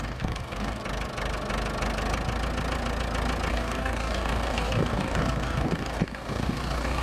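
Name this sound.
tractor engine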